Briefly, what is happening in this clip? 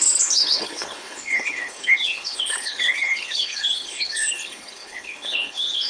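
Several small songbirds chirping and singing at once, many short quick notes overlapping.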